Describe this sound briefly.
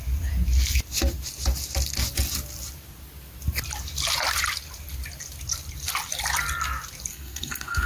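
A low rumble with a few sharp slaps and knocks as naan dough is pressed onto the inside wall of a clay tandoor.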